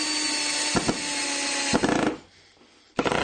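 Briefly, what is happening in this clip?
Electric screw gun driving a wood screw.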